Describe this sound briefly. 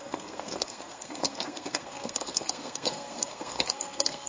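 Underwater audio from a crab trap.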